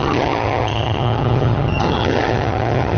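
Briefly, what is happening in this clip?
Squash rally: the ball struck by rackets and smacking off the court walls in sharp, irregular thuds that echo around the court, with short high squeaks of shoes on the court floor between shots.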